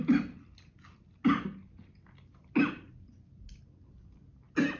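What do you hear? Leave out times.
A person coughing in a string of sharp coughs, about six.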